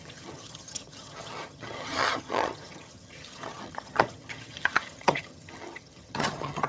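Shredded cabbage and carrot being stirred with a spatula in a glass bowl: rustling and swishing of the wet vegetables, with a scattering of sharp taps and clicks of the spatula against the glass.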